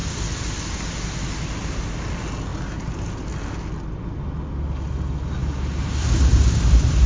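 Automatic car wash heard from inside the car: a steady low rumble of the wash machinery with water spray hissing on the windshield. The spray dies down midway, then the rumble and hiss grow louder again near the end.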